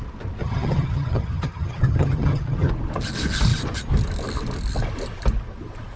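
Spinning reel being cranked, its gears clicking and ticking, over a steady low wind-and-water rumble. Two bursts of hiss come around the middle.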